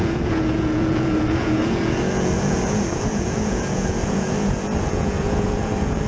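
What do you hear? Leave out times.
Dirt late model's 604 crate small-block V8 racing, heard from inside the cockpit over a steady roar of air and track noise. The engine note climbs along the straights and sags through the turns.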